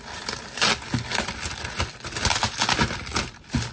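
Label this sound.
plastic bag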